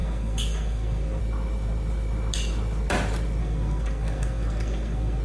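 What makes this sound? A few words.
water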